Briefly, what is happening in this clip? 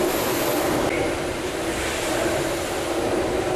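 Gimson steam beam engines running steadily: a continuous mechanical hum with hiss above it, with no break or distinct stroke standing out.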